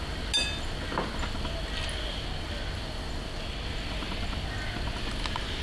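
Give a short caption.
A fish fillet being turned in thick batter in a ceramic bowl, with a few light clinks of a metal fork against the bowl, two of them ringing briefly.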